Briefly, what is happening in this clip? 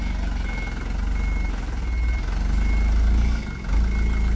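Reversing beeper of a small truck loaded with sand.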